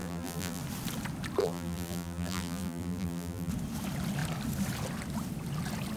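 Water lapping and sloshing against a half-submerged action camera's housing, heard as a steady muffled low rumble with scattered faint clicks. A short rising squeak comes about one and a half seconds in.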